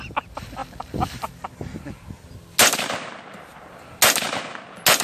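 Rumble of a 5 lb Tannerite explosion dying away under short whooping cries from onlookers. Then three sharp rifle shots from an AR-15 with echoing tails, the first a little under three seconds in and the last two about a second apart near the end.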